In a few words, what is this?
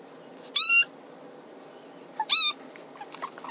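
animal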